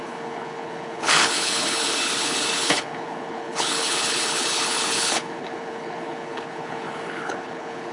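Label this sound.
cordless drill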